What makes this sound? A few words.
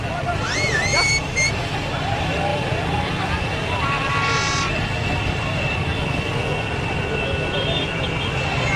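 motorcycle procession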